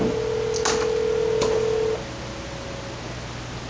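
Telephone ringback tone over a speakerphone: one steady tone lasting about two seconds, the sign that the dialled phone is ringing, with two sharp clicks during it.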